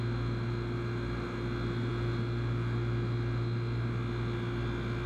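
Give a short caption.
Outdoor air-conditioner condensing unit running: the compressor and condenser fan make a steady, even hum. The system is overcharged and pulling high amps while refrigerant is slowly bled off its high side.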